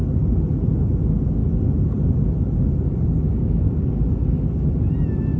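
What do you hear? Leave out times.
Steady low rumble of airliner cabin noise: engines and rushing air heard from inside the cabin at a window seat.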